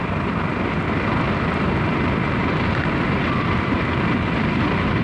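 SNCF 141 C steam locomotive making a steady rushing noise that slowly grows louder.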